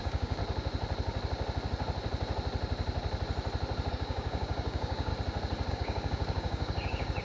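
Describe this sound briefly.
Steady high-pitched drone of insects in the roadside forest, with a few bird chirps.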